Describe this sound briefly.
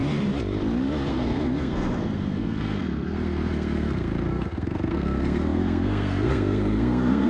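Dirt bike engine running as the bike is ridden along a dirt track. Its pitch rises and falls again and again as the throttle is opened and closed.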